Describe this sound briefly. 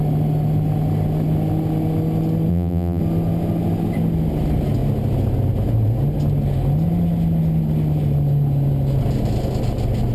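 Race car engine at speed on a circuit lap, heard from inside the cabin.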